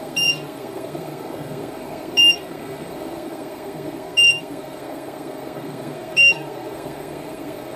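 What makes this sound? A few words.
battery charger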